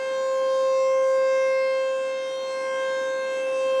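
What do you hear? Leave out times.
American Signal Tempest T-128 outdoor warning siren sounding a steady alert signal, holding one pitch throughout.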